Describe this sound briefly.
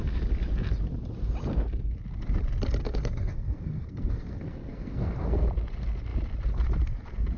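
Wind rushing over an action camera's microphone as a mountain bike descends a dirt and gravel singletrail, with tyre noise on the loose surface.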